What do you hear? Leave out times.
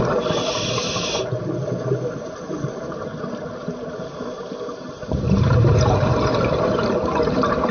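Scuba regulator breathing underwater.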